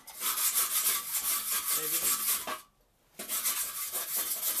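Rapid back-and-forth scraping of a hand tool over a rusty metal part, scrubbing off rust, with a short pause about three seconds in.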